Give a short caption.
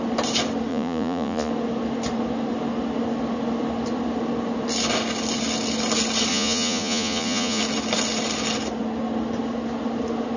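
Against a steady hum, light clicks and taps come in a quick run.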